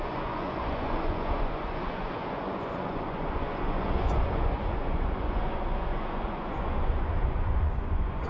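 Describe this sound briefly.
Jet engines of an Airbus A320 airliner rolling out along the runway after landing: a steady engine noise with a low rumble that swells and fades.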